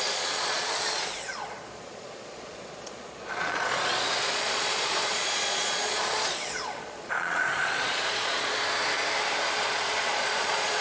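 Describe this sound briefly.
Festool plunge-cut track saw cutting along its guide rail through the workpiece in three passes, sawing kerfs for a tenon, with a falling whine as each pass ends. A dust extractor hums steadily underneath, including in the quieter gaps between passes.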